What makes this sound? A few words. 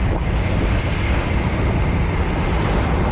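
road traffic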